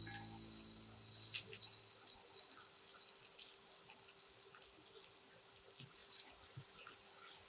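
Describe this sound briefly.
Chopped garlic and onion sizzling in hot oil in a pot, a steady high hiss dotted with small pops.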